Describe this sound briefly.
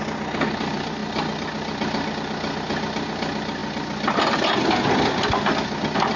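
Backhoe engine running steadily as the bucket pushes a cut round off a large oak log.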